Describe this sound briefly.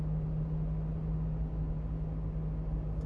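In-cab sound of a 1-ton refrigerated box truck cruising on a highway: steady engine and road-noise drone.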